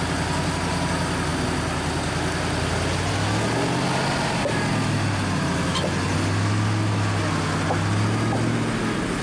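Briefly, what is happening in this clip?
Modified ZIL-131 6x6 trial truck's engine running at low revs while the truck crawls over rough ground.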